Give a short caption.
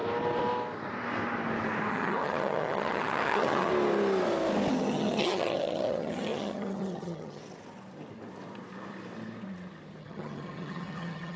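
Lamborghini Aventador V12 and McLaren 650S twin-turbo V8 supercar engines, loud.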